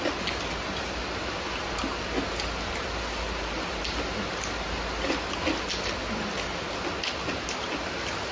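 Close-miked eating sounds: chewing and mouth smacks with many small irregular clicks, from two people eating rice and curry by hand from steel plates, over a steady low background hiss.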